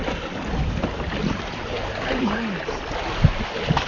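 Kayak paddle strokes splashing in calm sea water, with wind buffeting the microphone. Two sharper hits come near the end.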